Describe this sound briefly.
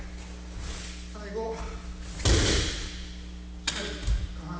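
A body slamming down onto tatami mats as an aikido partner is thrown into a breakfall.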